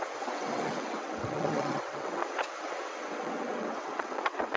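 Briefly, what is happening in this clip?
Car on the move: steady road and wind noise.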